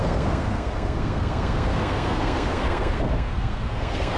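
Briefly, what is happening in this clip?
Wind buffeting the microphone over surf breaking and washing up the beach.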